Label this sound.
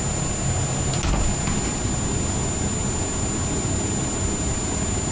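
thump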